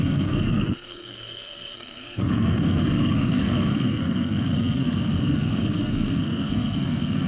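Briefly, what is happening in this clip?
Wind buffeting an outdoor camera microphone.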